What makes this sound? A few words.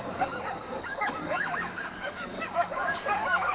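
coyote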